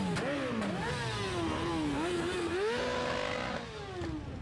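Several motorcycles riding slowly past, their engines revved hard again and again, each blip climbing sharply and falling away. About two and a half seconds in, one engine is held at high revs for nearly a second before dropping off.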